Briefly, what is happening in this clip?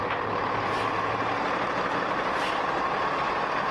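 Peterbilt 320 garbage truck running with its engine held at a raised, steady speed and a steady whine from the hydraulics of its Dadee Scorpion automated side-loader arm.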